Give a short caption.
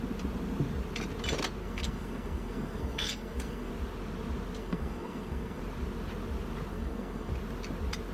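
Steady buzzing of a large number of honey bees flying around open hive boxes. A few sharp knocks from hive boxes being handled break through it.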